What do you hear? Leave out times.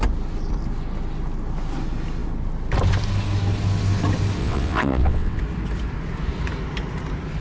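Car cabin with a steady low hum and a few sharp clicks.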